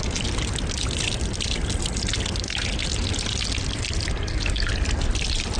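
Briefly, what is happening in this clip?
Water running from an outdoor tap and splashing irregularly as gloved hands and a fishing rod are rinsed under it.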